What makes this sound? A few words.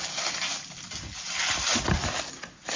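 wrapper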